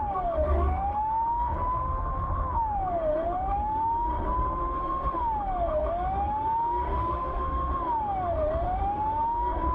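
Ambulance siren on the wail setting, heard from inside the vehicle: a tone that rises slowly and drops quickly, repeating about every two and a half seconds, over a second, much faster repeating tone. A steady engine and road rumble runs underneath.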